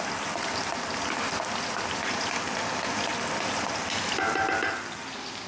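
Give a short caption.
Diced onions frying in hot peanut oil in a stainless-steel stockpot.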